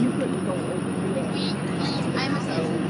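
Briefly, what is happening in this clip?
Farm tractor engine running steadily as it pulls a hay-ride wagon, a low even drone under faint voices of the riders.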